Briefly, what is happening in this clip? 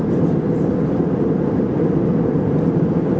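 Steady cabin noise of an Airbus A319 in flight: a constant deep roar of airflow and its CFM56 turbofan engines.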